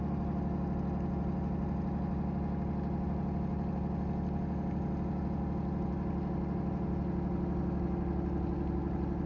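Boat engine running steadily at a constant low pitch, close and loud.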